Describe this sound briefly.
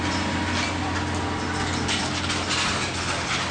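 Large tracked excavator's diesel engine running steadily while its demolition attachment tears into a building's steel roof framing, with crunching, scraping and clattering of metal and debris.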